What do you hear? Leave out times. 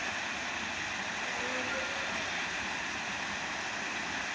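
Small waterfall cascading into a rock pool: a steady, unbroken rush of falling water.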